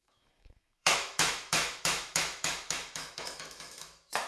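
Steel hammer striking a small pin punch about a dozen times, roughly three blows a second, with a ringing metallic clank, then one harder blow near the end. The punch is driving a pin out of a steel C-clamp held in a bench vise to take the clamp apart.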